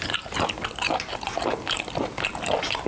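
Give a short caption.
Close-miked chewing of raw sliced spoon worm (gaebul), with a steady run of quick, wet, crunchy bites.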